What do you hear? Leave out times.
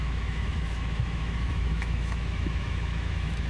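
Steady drivetrain drone and faint whine heard from inside the cabin of a 2003 Mazda Miata NB at road speed. The owner takes it for transmission noise that grows with road speed, not engine revs, and has ruled out the wheel bearings and the differential oil.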